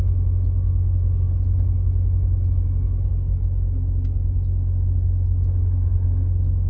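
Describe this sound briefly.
Car driving at steady speed on a highway: a constant low rumble of engine and tyres on the road.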